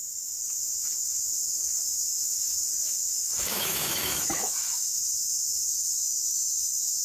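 Steady high-pitched drone of forest insects. About three and a half seconds in comes one brief, loud rustle of handling close to the microphone.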